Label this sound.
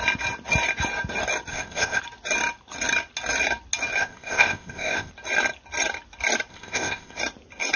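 rasping sound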